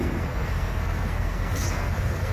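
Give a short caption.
Outdoor background noise: a steady low rumble with faint voices of people nearby and a couple of brief clicks.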